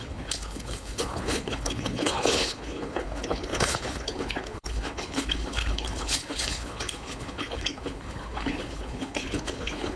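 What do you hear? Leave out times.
Close-miked eating: wet chewing, smacking and slurping of oily skewered food, with a dense run of small clicks and crackles throughout.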